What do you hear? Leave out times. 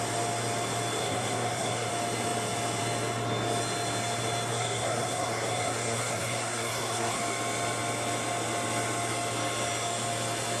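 Double-sided lamella edge-milling machine starting up.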